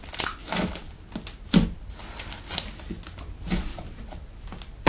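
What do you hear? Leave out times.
Pink foam slime made from PVA craft glue and hand foam being stretched, pulled and squeezed by hand, giving irregular clusters of sharp wet crackles and clicks.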